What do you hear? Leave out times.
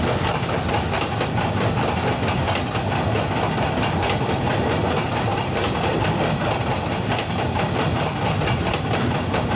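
A long freight train of empty covered hopper wagons rolling past: a steady clatter of wheels over the rail joints with rattling wagon bodies.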